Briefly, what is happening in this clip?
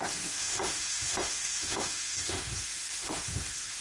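Kitchen knife cutting carrot on a plastic cutting board: about a dozen sharp, uneven knocks.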